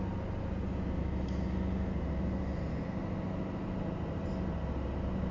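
A ferry's engine running steadily at cruising speed, a low, even drone with a steady rush of noise over it.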